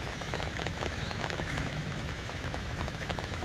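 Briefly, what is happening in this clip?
Light rain falling steadily, with many scattered single drops ticking through it.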